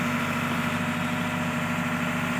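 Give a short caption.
Excavator diesel engine running steadily near idle, a low even hum with no change in speed.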